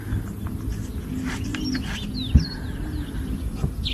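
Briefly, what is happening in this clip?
Small birds chirping and twittering.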